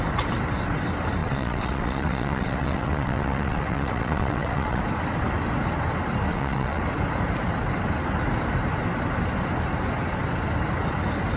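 Steady low rumble of distant traffic, with a few faint, soft clicks.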